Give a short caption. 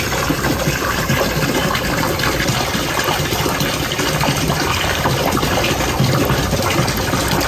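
Hot spring water pouring from a bamboo spout into a rock-lined outdoor bath, a steady splashing gush into the pool.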